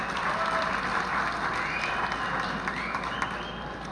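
Audience applauding, the clapping slowly dying away.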